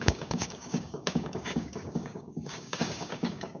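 Footsteps on paving stones, about three a second, with a sharper knock about a third of a second in, over the rustle of a hand-held phone.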